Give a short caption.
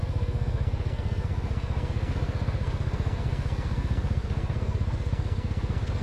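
A scooter being ridden on a dirt road.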